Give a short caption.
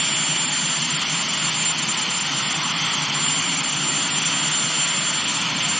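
Helicopter turbine engines running on the ground.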